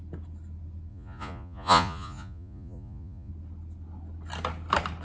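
Size C batteries and fingers clicking and clacking against a toy jet's plastic battery compartment as the batteries are fitted. There is a sharp knock about one and a half seconds in and a run of quick clicks near the end.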